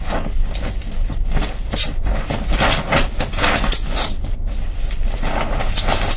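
Oxy-propane welding torch flame hissing as a welding rod is melted in it, with irregular crackling and popping as sparks fly. The hiss and crackle break off just before the end.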